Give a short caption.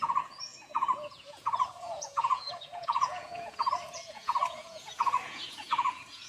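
Birds calling.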